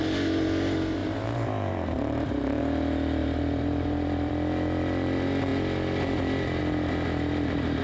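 Yamaha Warrior 350 quad's single-cylinder four-stroke engine running hard under throttle. Its pitch dips briefly about a second in and again near the end, then climbs back.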